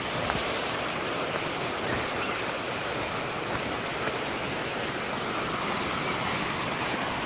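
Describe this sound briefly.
Steady rushing of a rocky stream tumbling over stones and small cascades.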